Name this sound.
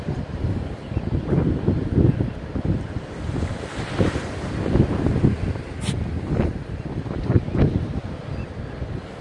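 wind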